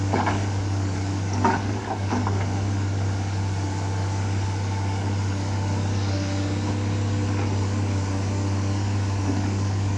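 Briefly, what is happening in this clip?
JCB 210 tracked excavator's diesel engine running steadily under work, with a hydraulic whine that rises and fades as it moves, and scattered clanks and knocks.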